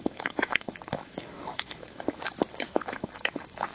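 A person chewing a mouthful of dessert close to the microphone: a quick, irregular run of wet clicks and mouth smacks, several a second.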